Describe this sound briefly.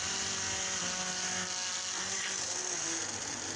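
Philips electric stick blender running in a tall beaker, puréeing tomatoes and vegetables for a chilli sauce. It starts with three short bursts.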